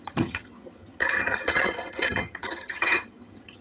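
Trading card packs and cards being handled: a single knock, then from about a second in a run of irregular crinkling and clattering.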